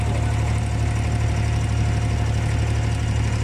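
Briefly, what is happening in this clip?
Engine of an open canopied creek water taxi running steadily underway: a constant low drone with a faint steady whine on top.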